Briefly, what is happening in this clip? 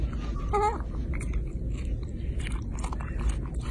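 Baby macaque biting and chewing a soft peeled fruit.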